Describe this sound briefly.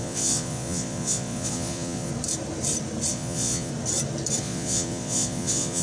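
Kitchen knife shaving a burdock root into thin sasagaki slivers.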